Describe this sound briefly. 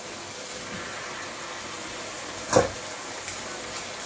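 Fried rice with prawns and vegetables sizzling steadily in a stainless steel pan as it is stirred.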